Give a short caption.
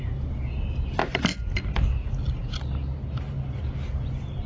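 Small clicks and clinks of a screwdriver and the metal and plastic parts of a brushless DC fan motor being handled and fitted together.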